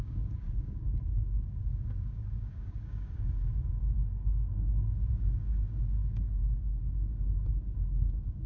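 Steady low rumble of a car driving along a road, heard from inside the car.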